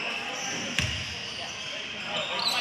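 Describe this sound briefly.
A basketball bouncing on a hardwood gym floor in a series of sharp knocks, echoing in the large hall, with players' voices in the background.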